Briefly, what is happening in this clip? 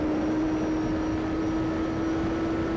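Kawasaki Z750's inline-four engine pulling hard at high revs, its note climbing slowly and steadily as the bike accelerates through about 190 km/h toward 200. Heavy wind rush from the speed runs throughout.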